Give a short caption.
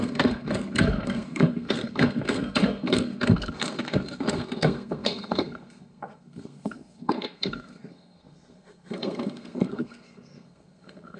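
Ratcheting wrench clicking rapidly as the nut on a mower deck spindle pulley is tightened.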